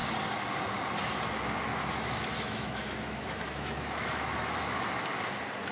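Truck engine running with steady road noise, heard from inside the cab; the low rumble eases off near the end.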